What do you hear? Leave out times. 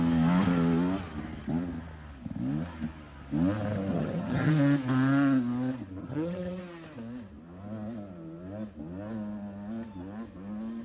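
Dirt bike engines revving up and down as the bikes ride through on a muddy trail, with repeated rises and falls in pitch from throttle blips. Several bikes go past one after another.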